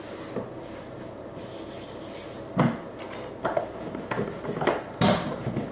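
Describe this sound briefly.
Fondant icing and a rolling pin being worked on a wooden worktop: quiet rubbing and handling with a few light knocks.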